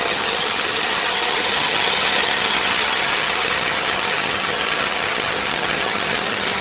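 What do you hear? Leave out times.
Engine of a 1944 Ward LaFrance M1A1 wrecker running steadily.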